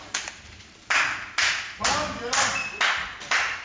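Scattered hand claps, about two a second, with voices calling out partway through.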